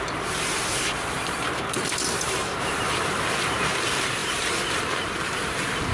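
Nylon rainfly of a Coleman Cimmaron dome tent rustling and swishing as it is pulled off the tent frame, with a few sharp clicks about two seconds in.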